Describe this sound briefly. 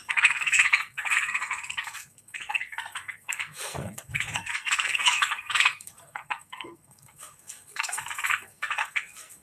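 A flock of budgerigars chattering and warbling in short, overlapping bursts, with light clicks of birds pecking and cracking seed.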